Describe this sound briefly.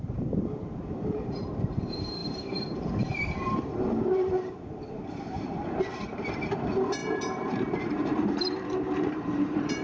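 Electric PCC streetcar rolling past close by on a curved track, its motors humming and its wheels clicking over the rail joints.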